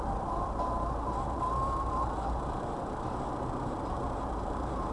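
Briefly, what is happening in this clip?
Steady road and engine noise inside a car's cabin, cruising at highway speed.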